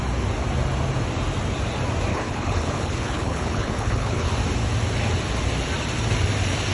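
Single-deck city bus engine running as the bus pulls slowly across the bays, its low rumble growing louder near the end as it comes closer. A steady hiss sits underneath.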